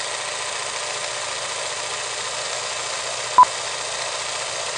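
Film-leader countdown: a steady hiss over a low hum, with a single short beep about three and a half seconds in as the countdown reaches 2, the classic 'two-pop' sync beep.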